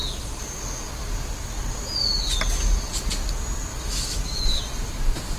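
A bird repeating a short call that slides downward in pitch, three times about two and a half seconds apart, over a thin steady high whine and a low rumble. A few faint clicks come midway.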